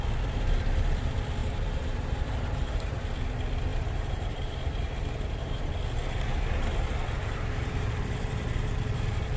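Steady engine rumble with road and wind noise from inside the cab of a heavy goods truck on the move.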